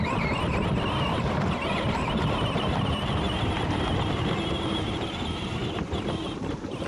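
Power Wheels John Deere Gator ride-on toy's electric drive motors and gearboxes whining as it drives through mud, the whine wavering in pitch as the load changes, over a steady rough noise from the wheels.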